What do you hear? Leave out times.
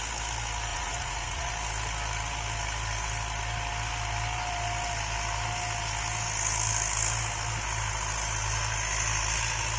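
Distant farm tractor engine running steadily while pulling a plow through dry soil.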